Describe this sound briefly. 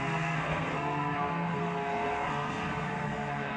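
Racing go-kart engines running on the circuit, several engine tones at once that rise and fall in pitch as the karts accelerate and lift off.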